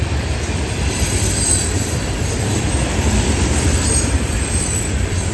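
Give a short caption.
Freight train rolling through a grade crossing: a steady low rumble from the cars and wheels, with irregular high squeals from the wheels on the rails.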